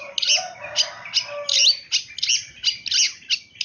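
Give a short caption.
Long-tailed shrike (cendet) singing.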